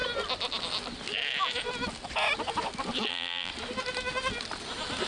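Goats bleating, several wavering calls one after another.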